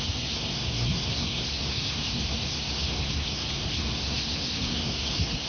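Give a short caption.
Chorus of many cicadas buzzing together, a steady, high-pitched drone.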